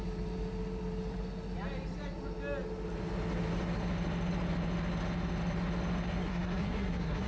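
Propane-fuelled aircraft tow tug's engine running steadily as it pulls the aircraft, a little louder from about halfway through.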